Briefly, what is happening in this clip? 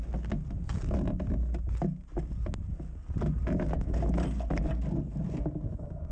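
Continuous rumbling and rattling with many sharp knocks as the carrier holding the camera is hauled over rough, frozen ground.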